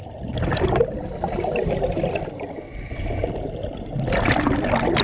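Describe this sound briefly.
A scuba diver breathing underwater through a regulator.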